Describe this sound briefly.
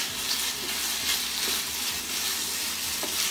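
Lion's mane mushrooms, day lily buds and wood ear fungus sizzling in a pan, stirred and scraped with a wooden spatula while a cornstarch-slurry sauce thickens.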